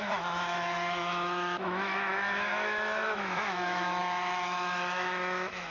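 Formula 3 racing car's four-cylinder engine running hard at high revs, a steady note that dips briefly about four times as the gears are changed.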